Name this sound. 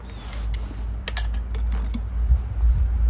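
hand tools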